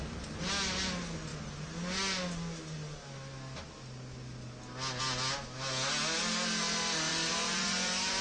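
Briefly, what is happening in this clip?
Opel Kadett GSi's four-cylinder engine at racing revs, heard from inside the cabin.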